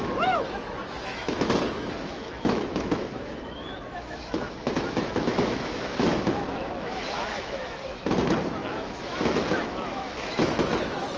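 Aerial fireworks bursting: about eight loud booms, one every second or two, with crowd voices between them.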